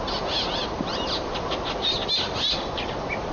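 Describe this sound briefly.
Great woodswallow calling.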